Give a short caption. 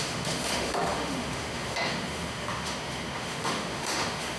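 Light clicks and knocks of plastic breathing-circuit fittings and rubber reservoir bags being handled and set down on an anaesthetic machine, about five in all.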